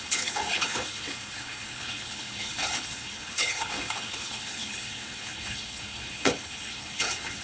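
Chicken pieces and chopped vegetables sizzling in a metal pot as a metal spatula stirs and turns them, scraping and knocking against the pot now and then.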